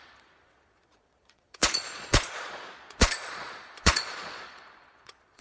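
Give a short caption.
AR-15 pistol with a CMMG .22 LR conversion kit firing .22 LR rounds semi-automatically.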